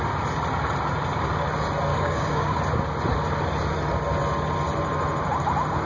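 Fire engines idling, a steady low rumble.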